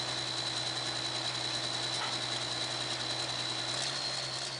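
Minneapolis-Moline pro farm pulling tractor's 640 cubic-inch diesel idling steadily with a loud, even drone and a steady high whistle on top.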